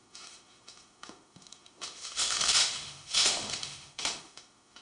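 Foil trading-card pack wrapper crinkling as it is handled, in three or four short bursts from about two seconds in.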